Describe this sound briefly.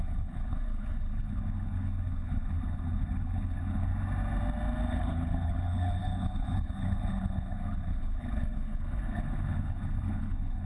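BMW K75 motorcycle's three-cylinder engine running under way, its pitch rising and falling with the throttle through the bends.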